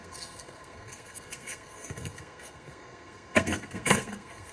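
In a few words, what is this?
footsteps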